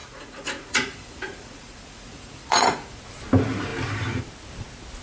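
Light metal clicks and taps as steel lathe fittings are handled, with one sharp metallic clank about two and a half seconds in.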